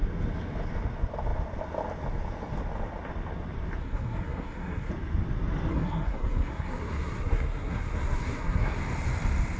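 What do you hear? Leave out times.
Wind buffeting the microphone.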